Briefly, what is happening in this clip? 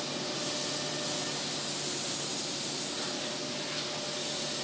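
Automatic-feed CNC wood lathe running and machining a round wooden blank: a steady, loud mechanical din with a constant whine.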